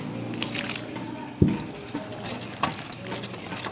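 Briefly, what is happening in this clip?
Wire whisk stirring gram flour in a stainless steel bowl, clinking and scraping against the metal in quick irregular strokes.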